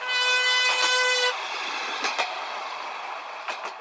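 A horn sounds one steady note: a short toot, then a long toot of about a second and a half, then another short toot near the end. Under it a small sail-powered rail wagon rolls along the track, with a few sharp clicks of its wheels over the rail joints.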